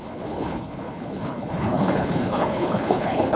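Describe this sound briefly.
A freight train's wagons rolling past close by at speed: a dense wheel-on-rail rumble with rapid knocks over the rail joints, briefly dipping between wagons.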